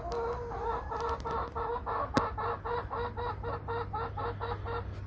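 Hen clucking in a rapid, even run of about four clucks a second, which stops about five seconds in. A single sharp click sounds midway through.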